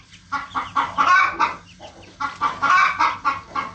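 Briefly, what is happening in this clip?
Chickens clucking.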